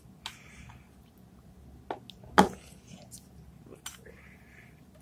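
A few scattered clicks and clacks of steel drill bits and fittings being handled and set back into a moulded plastic case, with one sharper clack about two and a half seconds in.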